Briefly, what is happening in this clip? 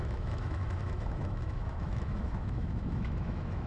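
Steady low rumble of wind buffeting the microphone of a bicycle-mounted camera, with the tyres rolling on asphalt.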